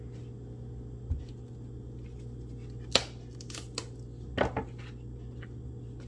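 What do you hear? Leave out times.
Scattered clicks and knocks of vegetables being set down and handled.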